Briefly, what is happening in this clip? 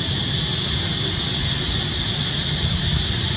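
Steady rumbling outdoor background noise.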